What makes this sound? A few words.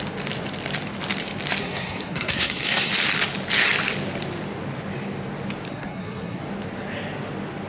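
plastic bag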